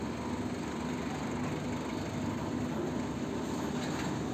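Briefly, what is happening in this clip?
Sugar-mill cane tippler and feeding machinery running with a steady mechanical hum and a constant low drone, as a loaded sugarcane trailer is slowly tipped; a few short clatters stand out above it.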